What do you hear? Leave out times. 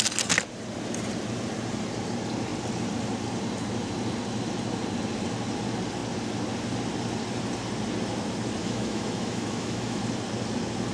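Steady low hum and hiss of room noise.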